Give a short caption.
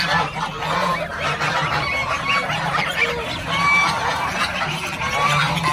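A crowded flock of domestic geese honking continuously, many voices overlapping.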